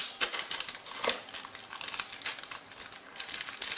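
Thin plastic packaging bags crinkling in irregular crackles as hands rummage in a camera box and lift out a plastic-wrapped camera strap, loudest right at the start and again about a second in.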